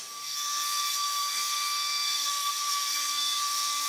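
Compressed-air blow gun blowing: a steady whistling hiss that drops in pitch and cuts off near the end.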